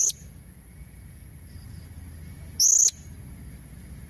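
Female blue-crowned hanging parrot (serindit) giving two short, sharp, high-pitched calls about three seconds apart, played as a lure for males. A faint steady high tone runs underneath.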